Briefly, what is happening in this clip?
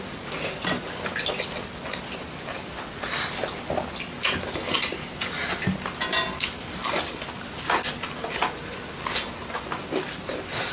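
Close-miked eating: chewing and crisp bites of cucumber with rice, and fingers working rice on a plate, with many short clicks and taps against the dishes.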